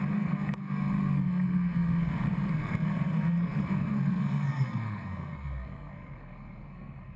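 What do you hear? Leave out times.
Duramax diesel pickup engine running hard at high, steady revs.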